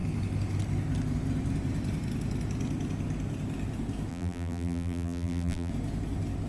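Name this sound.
machine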